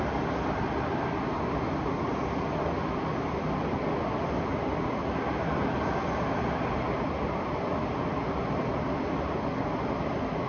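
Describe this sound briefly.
Steady running noise inside a Kawasaki Nippon Sharyo C751B metro train car in motion, with the rumble and hiss of wheels on the rails.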